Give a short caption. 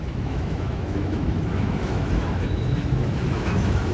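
Freight train of autorack cars rolling past: a steady rumble of steel wheels on rail, with scattered clacks as the wheels cross the rail joints.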